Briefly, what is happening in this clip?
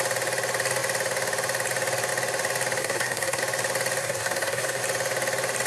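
Cine film projector running: a steady mechanical hum with a fine, rapid, even clatter from its film mechanism.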